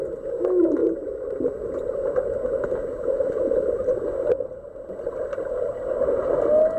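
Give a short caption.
Muffled underwater noise picked up by a submerged camera in a swimming pool: a steady hum with scattered small clicks.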